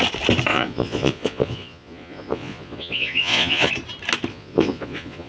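Metal utensil tapping and scraping in an iron kadai over a wood fire: irregular clicks and knocks, with a longer scrape about three seconds in and a heavier knock near the end.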